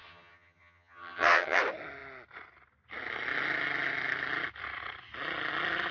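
Dog vocalising: two sharp bark-like sounds about one and one and a half seconds in, trailing off with falling pitch, then a long, steady, rough sound in two stretches with a short dip in the middle, cutting off abruptly near the end.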